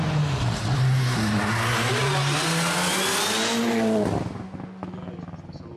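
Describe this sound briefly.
Škoda Fabia rally car's engine driven hard, its note climbing and dropping back again and again as it accelerates and slows through the stage.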